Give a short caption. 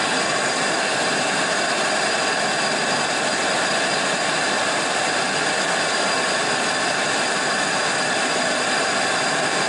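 Jingwei RC03 flatbed cutter milling a 1.5 mm acrylic sheet: a loud, steady whir from the high-speed router spindle and the vacuum hold-down blower under the table.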